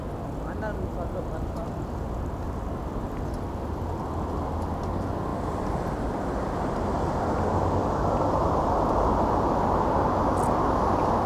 Berlin Wall of Sound, Wall Parts Cement Factory 080909
Teltow, Germany